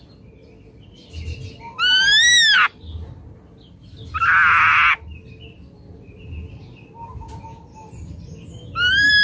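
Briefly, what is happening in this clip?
Ashy drongo calling.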